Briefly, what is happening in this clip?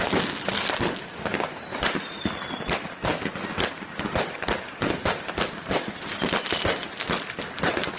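Consumer fireworks battery firing in rapid succession: a continuous, dense stream of cracks and bangs as shots launch and burst overhead, with no pause.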